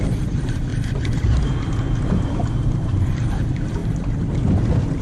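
Wind buffeting a camera microphone on a boat at sea: a steady low rumble.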